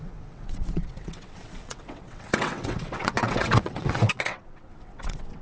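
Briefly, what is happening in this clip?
Handling noise: clattering and metallic clinking as gear and the camera are picked up and shifted, in two bouts.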